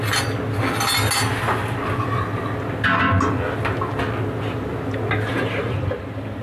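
Steel spatula and fork scraping and clinking on a flat griddle (tawa) as a cooked omelette is lifted off. There are a few short scrapes and clinks, the loudest about two and a half seconds in, over a low steady hum.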